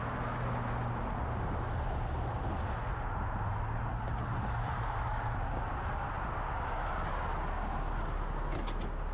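Heavy diesel truck engine idling steadily, with highway traffic noise. From about nine seconds in, clanks and knocks of gear being moved around in the truck's metal side compartment.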